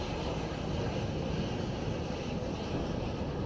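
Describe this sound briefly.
Jet airliner's engines running as it moves along the runway: a deep, steady noise that holds level throughout, mixed with wind buffeting the microphone.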